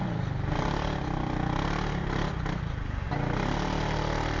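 Kymco Xciting S 400i maxi scooter's single-cylinder engine running through an aftermarket Orion carbon-tip exhaust while riding, its note shifting a little with the throttle a couple of times.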